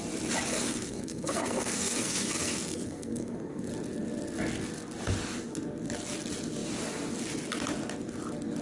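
Plastic food packaging crinkling and rustling as it is handled, with a few light clicks.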